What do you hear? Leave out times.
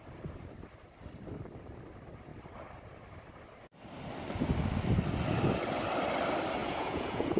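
Small waves breaking and washing up a sand beach.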